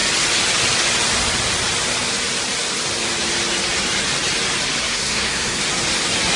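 A steady, loud hiss, strongest in the upper range, that drops away just before the end.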